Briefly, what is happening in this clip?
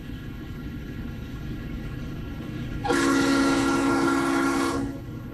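Diesel freight locomotive's air horn sounding the grade-crossing signal: long, long, short, long, a chord of several tones. A steady low rumble lies beneath.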